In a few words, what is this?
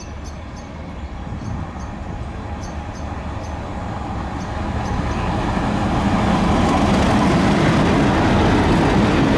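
train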